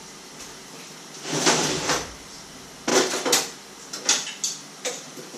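Kitchen cupboards and drawers being opened and shut and rummaged through: a few short knocks and rattles, the loudest about one and a half and three seconds in, then lighter clicks and another bump near the end.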